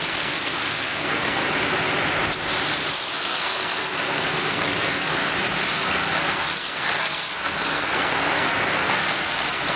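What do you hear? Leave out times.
A fire hose spraying water onto a burning pickup truck, with a steady hiss of water and steam. A running engine drones steadily underneath, and the sound briefly drops a few times.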